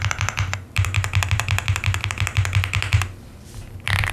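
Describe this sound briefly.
Fast typing on an Aula F75 mechanical keyboard.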